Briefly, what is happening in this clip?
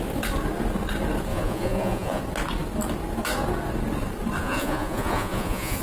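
Spatula scraping and tapping against a nonstick kadai while stirring a thick onion-garlic spice paste, faint, with scattered sharp clicks.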